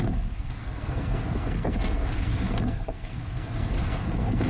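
Rowing shell under way, with a steady rush of wind on the microphone and water along the hull. The oars knock in their oarlocks a few times as the crew takes strokes.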